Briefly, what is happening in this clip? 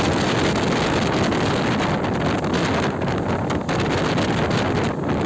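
Wind buffeting the microphone over the steady rumble of a passenger train running at speed, heard from an open coach door.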